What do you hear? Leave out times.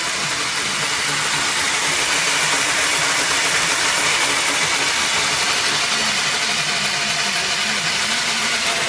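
A cordless drill mounted on a child's bicycle runs steadily, whirring as it spins the rear wheel through the chain.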